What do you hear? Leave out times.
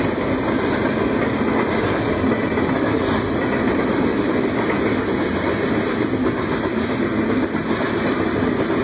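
Freight cars rolling past at speed: the steady rumble of steel wheels on the rails, with clickety-clack over the rail joints.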